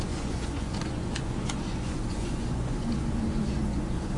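Steady low hum of a vehicle's engine idling, heard inside the cabin, with a few faint clicks of chewing about a second in.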